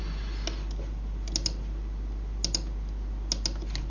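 Sharp clicks of a computer's mouse and keyboard, mostly in close pairs about once a second, over a faint steady low hum.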